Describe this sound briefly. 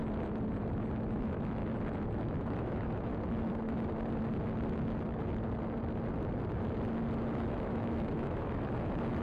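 RC airplane's motor and propeller heard from a camera on board in flight: a loud, steady propeller drone under heavy rushing noise, the hum wavering briefly a few times.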